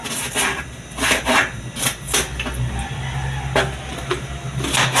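Kitchen knife slicing through a thick-skinned melon and knocking against a plastic cutting board: a string of irregular short cuts and taps, the loudest about five seconds in.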